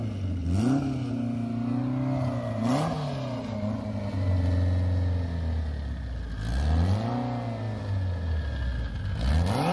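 Toyota Celica ST185 AWD drag car's engine running at a low, uneven idle and blipped up and down several times while the car creeps into the staging beams, with a sharp rise in revs near the end.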